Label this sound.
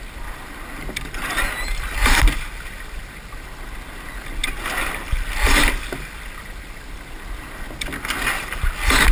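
rowing boat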